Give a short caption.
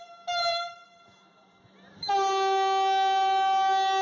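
Vande Bharat Express train's horn sounding as it approaches.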